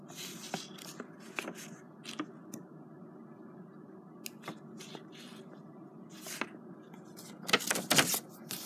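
Paper rustling and handling noises from a book's pages being held and moved, a few scattered soft rustles and clicks over a low steady hum, growing louder and busier near the end.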